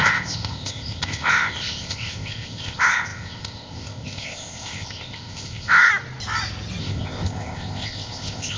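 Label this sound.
crow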